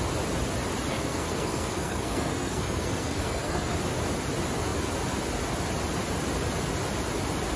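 Steady rush of a wide waterfall, with river water pouring down several tiers of rock ledges in an even, unbroken noise.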